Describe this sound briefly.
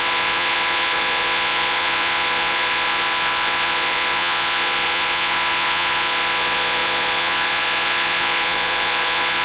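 Electric RC airplane's brushless motor spinning an 8x6 propeller at steady throttle: a steady buzzing whine whose pitch dips and shifts slightly a few times as the throttle changes.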